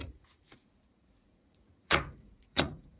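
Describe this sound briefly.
Hands squeezing, stretching and folding glossy gold glitter slime: a long run of sharp clicks and pops with fine wet crackling between them.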